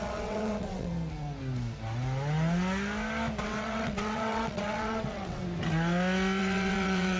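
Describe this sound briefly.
Small 4x4's engine (a Suzuki Samurai) revved hard and held high while its tyres spin through deep mud.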